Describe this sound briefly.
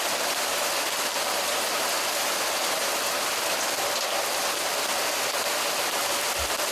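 Heavy rain falling steadily, an even, dense hiss of drops.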